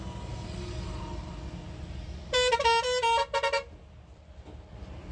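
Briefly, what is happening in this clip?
Mahindra Bolero BS6 diesel engine idling steadily, freshly started and still warming up.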